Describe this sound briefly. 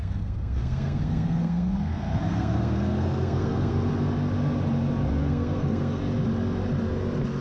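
Jeep Grand Cherokee engine revving hard as the SUV climbs a slippery mud track, its tyres churning in the mud.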